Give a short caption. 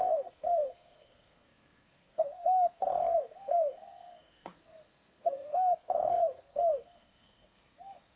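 Spotted dove (tekukur) cooing.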